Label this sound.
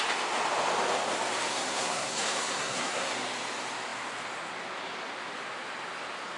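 traffic noise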